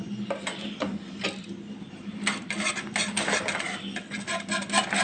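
Wire whisk stirring hot milk and cocoa in an aluminium saucepan: a few separate knocks, then from about halfway through rapid, busy clicking of the whisk's wires against the pan.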